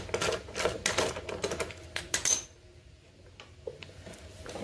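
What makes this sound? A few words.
ratchet wrench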